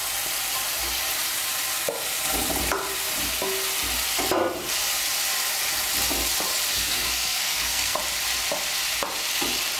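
Spice paste sizzling in a non-stick kadai with a steady hiss. A spatula scrapes and stirs through it, with a few short knocks as fried potato pieces and soya chunks are tipped in and turned over.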